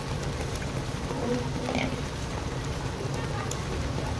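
Mustard oil with whole spices and paste sizzling steadily in a wok, with one short louder sound about two seconds in.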